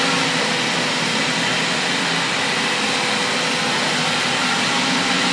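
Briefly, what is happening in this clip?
Robot vacuum cleaner running: a steady suction-fan rush with a low hum and a faint whine.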